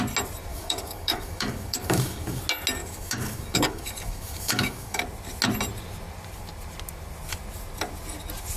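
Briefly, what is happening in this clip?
Steel wrench clicking and clinking against hose-fitting flange bolts as they are turned and tightened by hand, in many irregular sharp clicks.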